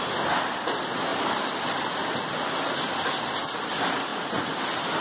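Steady, loud rushing noise of an 8-head oil filling machine running, with a few faint clicks as the heads finish their fill and the valves lift.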